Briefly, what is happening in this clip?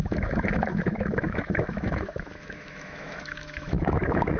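Scuba diver breathing underwater through a regulator.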